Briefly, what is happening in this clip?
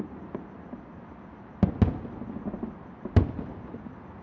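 Fireworks display: aerial shells bursting in irregular, widely spaced bangs, some in quick pairs, with crackling and rumbling after them.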